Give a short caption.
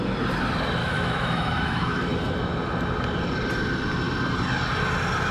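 A large engine running steadily.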